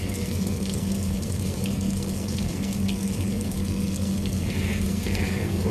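Fresh-baked bibingka still sizzling faintly in its hot metal cake pan, a steady fine crackle, over a constant low hum.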